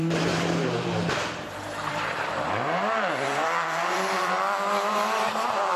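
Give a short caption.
Rally car engines at full throttle as cars pass on a stage.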